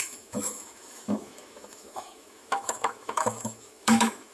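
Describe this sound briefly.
Machete chopping and prying into a soft, rotten log, a string of irregular knocks and cracks of wood.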